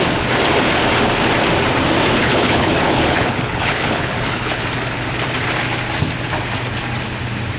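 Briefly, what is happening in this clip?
Heavy storm rain pouring down in strong wind.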